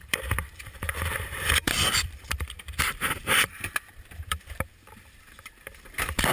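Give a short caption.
Handling noise from a GoPro being moved around inside a car: repeated bumps, rubs and knocks over a low rumble.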